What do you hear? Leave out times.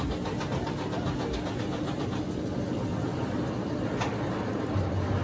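Wicker Man roller coaster train being hauled up its lift hill.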